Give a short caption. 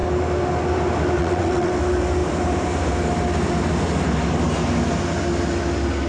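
Amtrak passenger train, a P32AC-DM locomotive pulling Viewliner sleeping cars, rolling past close by with a steady rumble of wheels on rail.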